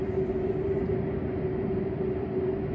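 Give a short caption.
Steady mechanical drone with a constant mid-pitched hum over a low rumble, unchanging throughout.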